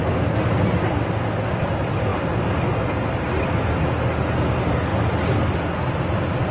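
Steady drone of a moving bus, engine and road noise heard from inside the cabin while it travels along a highway.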